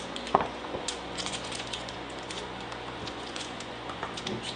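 Kitchen knife cutting a chocolate-covered caramel Curly Wurly bar against a tabletop: scattered light clicks and taps, with one sharper knock about half a second in, over a faint steady hum.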